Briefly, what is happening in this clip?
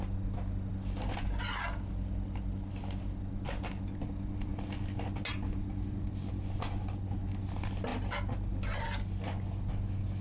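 Metal spatula and ladle clinking, knocking and scraping against a wok, a soup bowl and a plate while food is served.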